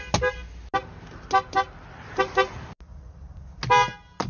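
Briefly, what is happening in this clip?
Car horns of several different hybrid and electric cars, among them a Ford and a Kia, each sounded in short honks, often several in a row. The clips change abruptly from one horn to the next.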